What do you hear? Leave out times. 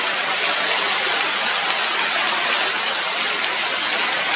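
Heavy rain falling steadily on forest foliage, an even hiss with no let-up.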